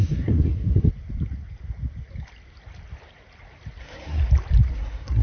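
Wind buffeting the microphone in uneven low gusts. It eases off in the middle and picks up again about two-thirds of the way through.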